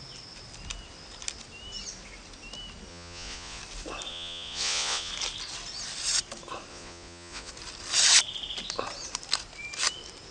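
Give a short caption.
Dry, papery skin of a red onion crackling and tearing as it is peeled off by hand, in a few loud bursts, over birds chirping and a steady high insect drone.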